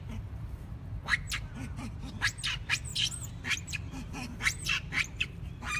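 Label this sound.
animal calls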